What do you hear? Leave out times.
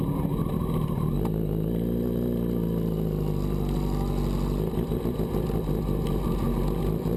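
Sport bike engine idling steadily, with a couple of sharp clicks.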